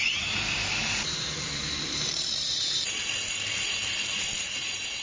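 Angle grinder with a diamond cutting disc spinning up with a rising whine, then cutting dry into a brick with a steady, high grinding whine. The whine shifts abruptly about a second in and again about three seconds in, and fades near the end.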